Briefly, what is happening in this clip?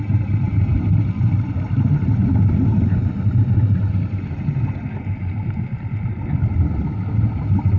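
Underwater scooter running.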